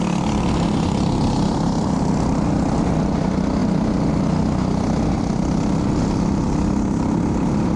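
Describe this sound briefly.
Racing kart engine running hard at race speed, heard onboard with wind noise on the microphone.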